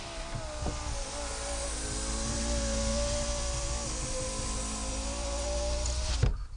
Sound effects > Vehicles
Ford 115 T350 - Window up
A2WS, Mono, France, Tascam, 115, Ford, Ford-Transit, SM57, Van, Single-mic-mono, T350, 2003, Vehicle, 2025, Old, FR-AV2, August, 2003-model